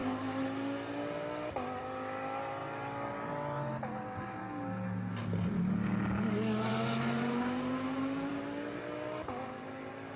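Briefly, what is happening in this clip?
Race cars passing one after another, four or five in turn, each engine note rising through its gears and falling away as the car goes by.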